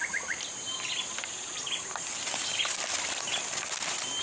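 Steady high-pitched insect chorus with short, repeated bird chirps over it. From about three seconds in, a flurry of sharp clicks and rustling comes in close by and is the loudest sound.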